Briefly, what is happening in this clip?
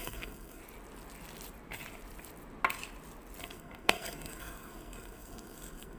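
Raw ground beef mixed with egg and flour being stirred in a bowl.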